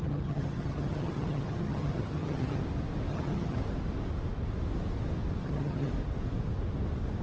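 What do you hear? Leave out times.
Steady low rumble of wind and tyre noise from a car driving along at an even pace, with wind buffeting the microphone.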